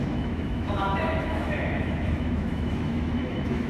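A steady low rumble of background noise. A faint voice is heard briefly about a second in.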